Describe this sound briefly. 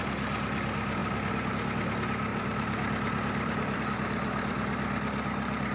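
Old road roller's diesel engine running steadily with an even chugging beat while the roller drives.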